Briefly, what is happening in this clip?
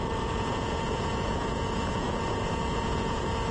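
125cc two-stroke TaG racing kart engine at full throttle, its pitch climbing as the kart accelerates.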